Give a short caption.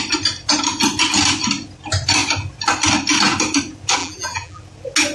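Hammer striking the metal parts of a Toyota Passo steering assembly held in a bench vise: a run of irregular metallic knocks and clinks.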